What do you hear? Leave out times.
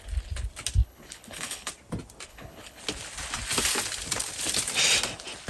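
Snow-laden spruce branches being shaken by hand, the needles rustling and loose snow sifting down in a soft hiss that builds and fades.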